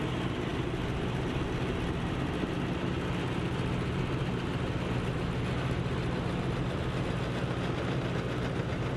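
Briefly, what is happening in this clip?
Massey Ferguson 87 combine harvester running steadily while harvesting barley: a constant engine note under the dense noise of the cutting and threshing mechanism at work.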